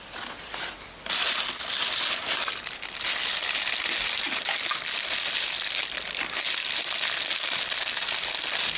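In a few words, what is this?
plastic wrap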